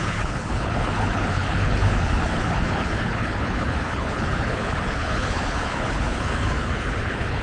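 Steady city street traffic noise: a low rumble of cars passing, with no single event standing out.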